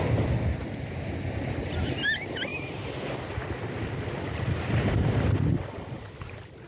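Small waves breaking and washing up on a sandy shore, with wind buffeting the microphone; the rumble swells near the end and then drops off suddenly. A brief high-pitched squeal about two and a half seconds in.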